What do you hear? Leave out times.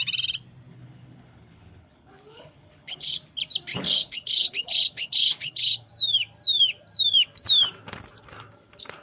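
A cucak kinoi (blue-masked leafbird) sings rapid-fire 'tembakan' notes.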